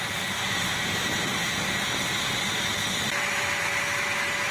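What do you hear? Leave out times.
A-10 Thunderbolt II's twin turbofan engines running on the ground: a loud, steady rushing noise with a high whine, its tone shifting abruptly a few times.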